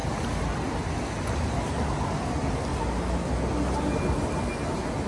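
City street background: a steady low rumble of traffic, with no single event standing out.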